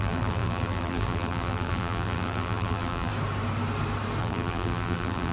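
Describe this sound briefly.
Steady low machine hum over a constant rushing noise.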